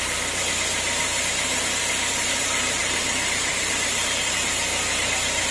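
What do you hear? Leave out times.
Band sawmill running, its blade cutting lengthwise through a hard acacia log: a steady, loud mechanical drone and sawing hiss with a low hum underneath.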